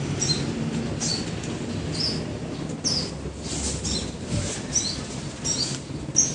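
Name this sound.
kitten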